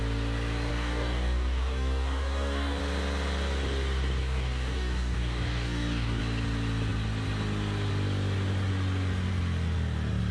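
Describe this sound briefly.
Honda Vario scooter's single-cylinder four-stroke engine running through an aftermarket racing exhaust freshly repacked with glasswool. The note is deep and bassy rather than tinny.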